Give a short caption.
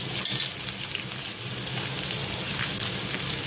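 Kuzhi appam batter and oil sizzling steadily in the wells of an aluminium kuzhi paniyaram pan as the appams fry.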